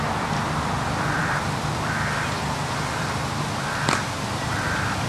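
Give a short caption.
A bird calling in a series of about five short, evenly spaced calls, all at the same pitch. A few sharp clicks come in between.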